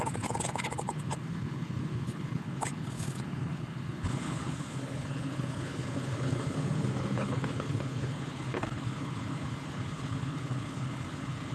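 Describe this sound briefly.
Street ambience.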